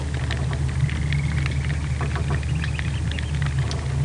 Muck, Small Isles, Scotland - Above, Submerged and Within Muck Bay (aerial & hydrophone)
3-channel recording with a Sound Devices MixPre-3, a mono Aquarian Audio h2a hydrophone and a stereo pair of DPA 4060s
UK, 3 July